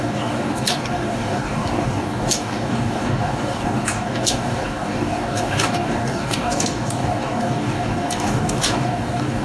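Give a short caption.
Fish-tank filter running with a steady hum and trickling water, with scattered sharp clicks from picking apart crab and eating.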